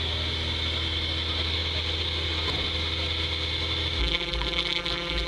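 Suzuki Samurai off-road truck's engine running steadily at low revs as it crawls up a steep dirt bank, with a steady higher whine over it.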